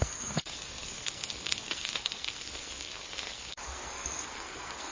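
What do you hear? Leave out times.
Wood-fire embers crackling faintly under a grilling fish over a steady outdoor hiss, with insects trilling high and repeatedly in the background. A few low thumps come in the first moment.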